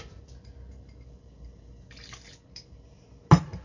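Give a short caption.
Thick soup being stirred with a plastic spatula in an enamelled Dutch oven: wet squelching and dripping with small clicks.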